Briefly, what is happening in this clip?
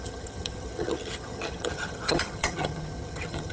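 Small metal robot-kit parts handled by hand: scattered light clicks and taps of screws, nuts and aluminium brackets being fitted and tightened.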